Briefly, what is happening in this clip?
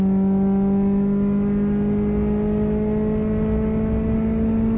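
Honda Civic 1.4 iS four-cylinder engine, fitted with an aftermarket air filter, 4-2-1 header and aftermarket exhaust, heard from inside the cabin during a hard acceleration run.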